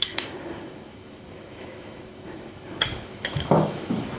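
A metal spoon clinking against a small glass jar of lingonberry jam, a few light clicks near the start and another cluster of clinks and knocks about three seconds in as the jar is set down on the counter.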